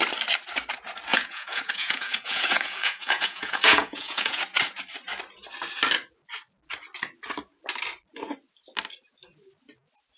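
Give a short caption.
Cardboard and plastic packaging being handled as a small box is opened and emptied: irregular crinkling, rustling and scraping.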